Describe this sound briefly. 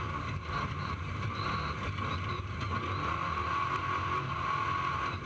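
Desert-racing trophy truck driven hard at speed, heard through its onboard camera.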